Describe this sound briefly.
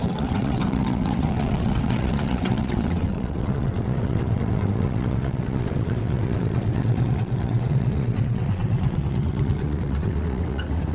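Hot rod and classic car engines running at low speed as the cars roll slowly past, a steady deep rumble.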